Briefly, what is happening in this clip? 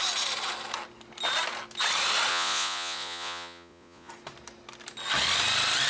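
Cordless power screwdriver running in short spells to back out the small screws of a camcorder's case.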